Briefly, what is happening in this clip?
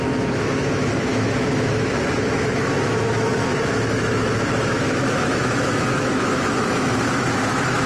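Approaching train's locomotive air horn sounding a chord of several notes in three blasts.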